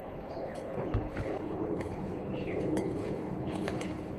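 Light clinking and clicking of dishes and utensils during food preparation, with a soft knock about a second in.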